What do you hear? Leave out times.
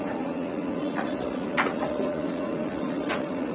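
JCB 3DX backhoe loader's diesel engine running steadily under hydraulic load as the backhoe arm swings a bucket of soil over a tractor trolley.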